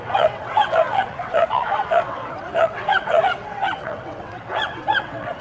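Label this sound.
dog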